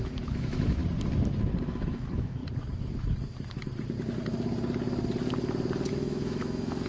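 A motor running steadily; its even hum comes in clearly about three and a half seconds in, after a rougher low rumble with scattered clicks.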